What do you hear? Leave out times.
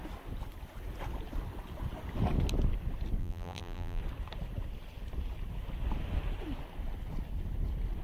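Wind buffeting the microphone with a steady low rumble, over the splashing of a swimmer doing breaststroke in the sea.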